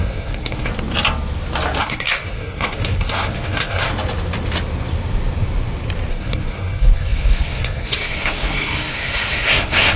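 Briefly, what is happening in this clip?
Drill driving a screw through aluminum fascia into the corner: scattered clicks and knocks of the metal being handled.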